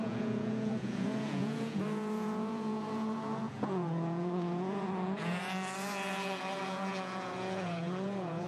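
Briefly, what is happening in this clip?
Several autocross race cars' engines revving hard as a pack races by, the pitches rising and falling and crossing as the cars accelerate, shift gear and lift for corners.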